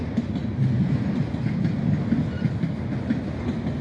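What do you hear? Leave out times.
Freight train of autorack cars rolling past, its wheels running on the rails in a steady, continuous low sound.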